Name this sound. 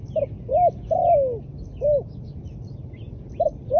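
spotted dove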